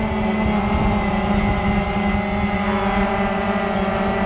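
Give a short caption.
Cheerson CX-20 quadcopter's four brushless motors and propellers, heard from the camera on board: a steady multi-tone whine with rough wind buffeting underneath.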